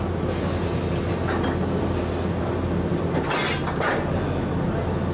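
EP2K electric locomotive standing coupled to a passenger coach, giving a steady low hum, with a few short sharp noises near the middle.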